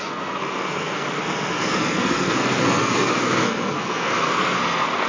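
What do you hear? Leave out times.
Fire truck's diesel engine pulling away and driving past close by, growing louder as it passes.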